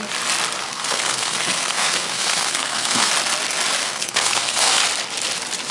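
Plastic sheeting and a plastic bag crinkling and rustling continuously as gloved hands gather and handle them, loudest about five seconds in.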